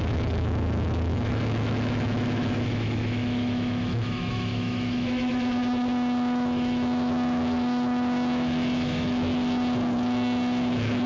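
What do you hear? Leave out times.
Live hardcore band's distorted electric guitar and bass ringing out through the amplifiers in a loud, sustained drone, one steady low tone held throughout, with little or no drumming.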